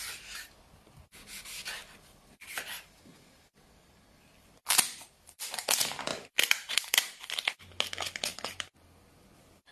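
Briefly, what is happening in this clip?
A string of short cutting, scraping and clinking sounds, with quiet gaps between them: a knife and kitchen scissors working on abalone in its shell and on a cut-open king crab leg, metal on shell.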